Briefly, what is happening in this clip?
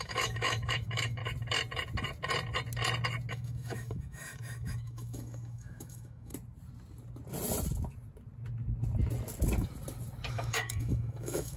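Ratchet wrench clicking rapidly in long runs as a clutch puller bolt is threaded into the drive clutch of a John Deere Gator XUV550, with a few metal knocks and a steady low hum underneath.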